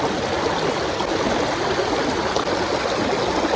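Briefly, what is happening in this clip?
Running water of a river flowing, a steady rushing.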